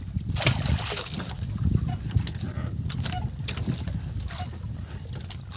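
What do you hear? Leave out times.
Wind rumbling on the microphone and water sloshing against a small boat's hull, with scattered small knocks and clicks of handling.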